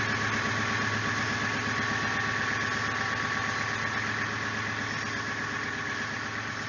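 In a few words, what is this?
tractor engine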